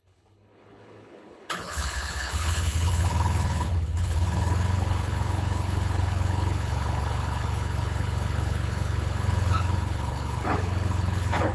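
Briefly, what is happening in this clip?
Boxer 427 mini skid steer's gasoline engine.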